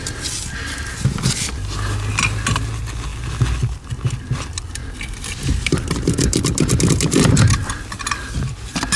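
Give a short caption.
Handling noise as a new accelerator cable is drawn through the bulkhead by hand under the dashboard: scattered clicks, scrapes and rustling.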